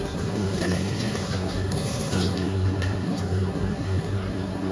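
Pakoras deep-frying in hot oil: a steady sizzle with faint crackles, over a steady low hum.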